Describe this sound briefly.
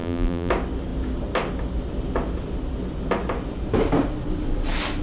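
Screwdriver working screws through a steel bracket into the back of a flat-screen TV.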